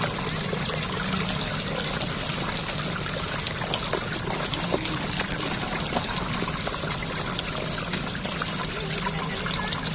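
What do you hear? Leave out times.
Shallow water trickling and running steadily, with a steady high hiss over it.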